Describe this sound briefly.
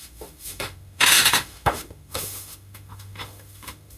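Paper and card being handled and rubbed: irregular rustling and scraping.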